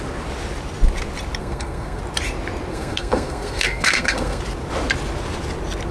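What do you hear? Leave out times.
Metal clicks, clinks and knocks as a mortise lock case is handled and its cover plate fitted and pressed on over the lock's return spring.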